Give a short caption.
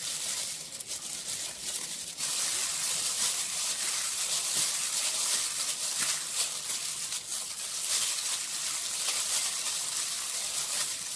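Clear plastic food glove crinkling and rustling as a hand crumbles and mixes fermented pork sausage in an aluminium pot.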